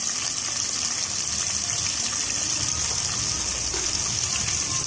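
Tomato pieces and green chillies sizzling steadily in hot oil in a wok, as part of a cumin and bay-leaf tempering.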